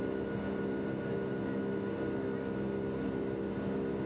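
Airbus A321-211's twin CFM56 turbofan engines heard inside the passenger cabin during the climb after takeoff: a steady drone with several held tones over an even rush of air.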